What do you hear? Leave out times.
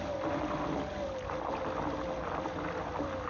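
Electric motor of a Bancroft LCM3 RC landing craft whining steadily under throttle.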